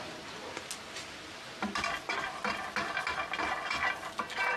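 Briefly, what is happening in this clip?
Blanched almonds clattering in a dry metal frying pan as they are stirred and tossed while roasting, in several long bursts of rapid clicking, with the pan ringing.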